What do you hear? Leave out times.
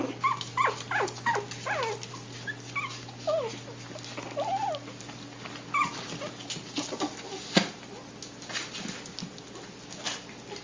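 Young puppies play-fighting, with small growls and high squeals.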